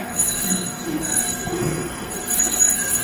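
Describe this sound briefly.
Telephone ringing, in three bursts of high ringing, the last the longest, over a faint steady hum.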